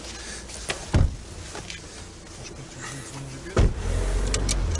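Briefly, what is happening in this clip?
Car doors shutting.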